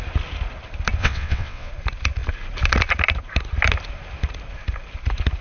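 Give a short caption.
Mountain bike descending rocky singletrack: a steady wind rumble on the microphone, with frequent clatter and rattle from the bike and tyres over rocks and ruts, in several busier spells.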